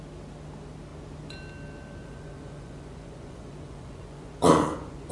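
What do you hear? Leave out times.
Small meditation bell struck to end a meditation.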